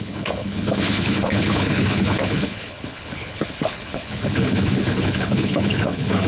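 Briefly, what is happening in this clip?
Wooden spatula stirring and scraping a crumbly minced snail stir-fry around a metal wok, with many quick scrapes and taps over a steady frying hiss.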